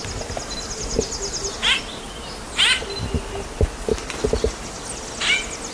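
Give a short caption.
White-winged grosbeak calls: short, sharp notes repeated at irregular intervals, at times in quick runs, with a higher fast trill now and then.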